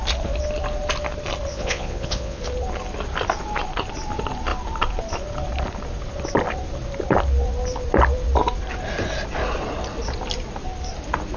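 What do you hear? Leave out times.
Close-miked eating sounds of a person eating rice by hand: soft chewing and small wet mouth clicks.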